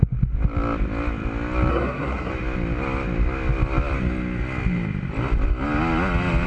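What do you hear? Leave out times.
Motocross dirt bike engine at racing throttle, revving up and dropping back again and again as the rider accelerates, shifts and rolls off for corners.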